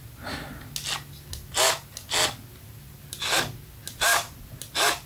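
A person breathing close to the microphone: several short, irregular breaths, with a single light click about a second in as the cordless drill is handled. The drill's motor is not running.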